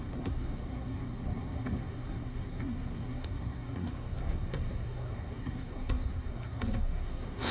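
Computer keyboard keys tapped now and then while code is typed, faint single clicks spaced irregularly, a few in quick succession near the end, over a faint steady low hum.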